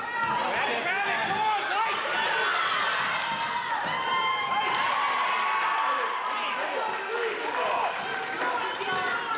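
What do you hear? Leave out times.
Gym sound of a girls' basketball game in play: many voices of players and spectators overlapping throughout, with a basketball bouncing on the hardwood floor, echoing in the hall.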